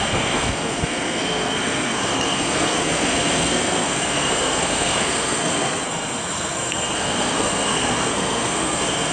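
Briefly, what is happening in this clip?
Jet engine noise of a Boeing 777-200ER landing: a steady, loud rumble with a thin high whine on top.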